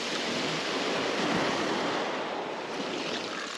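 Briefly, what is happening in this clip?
Small waves breaking and washing over a shingle beach.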